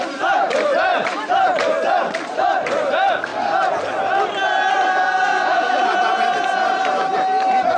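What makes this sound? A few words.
crowd chanting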